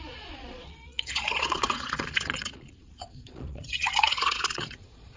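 Liquid being poured, in two pours of about a second and a half each, the first beginning a little over half a second in.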